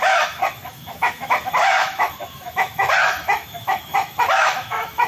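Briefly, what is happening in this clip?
Domestic chicken cackling 'petok-petok' over and over.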